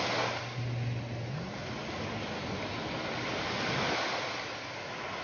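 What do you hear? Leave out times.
Small sea waves breaking on a sandy beach and washing up the shore.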